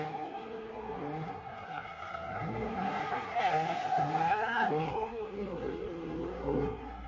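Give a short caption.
A car doing a burnout on asphalt: its tyres screech in a steady high squeal over the engine revving up and down.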